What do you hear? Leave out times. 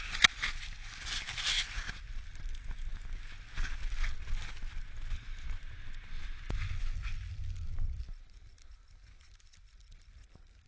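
Wind buffeting a bicycle-mounted camera's microphone.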